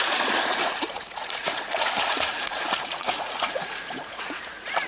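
A dog splashing into a lake and paddling out, water sloshing and splashing in many quick small bursts, heaviest as it plunges in at the start.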